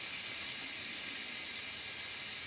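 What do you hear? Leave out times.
Firestone Ride-Rite air helper springs being deflated: compressed air hisses steadily out of the system as the pressure is lowered toward 19 PSI, letting the loaded truck settle.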